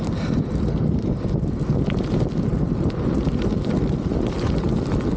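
Wind buffeting the microphone while a gravel bike rolls along a dirt and gravel track, its tyres crunching on the loose stones.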